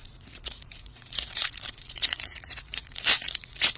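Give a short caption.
Baseball card pack wrappers crinkling and tearing as 2022 Diamond Kings packs are opened by hand, with cards being handled and shuffled.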